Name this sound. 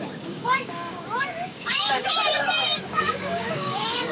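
children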